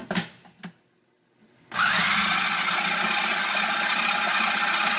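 A few plastic clicks as the food processor's lid is fitted. About two seconds in, the Jamie Oliver food processor's motor switches on, winds up quickly and runs steadily, mixing bread dough.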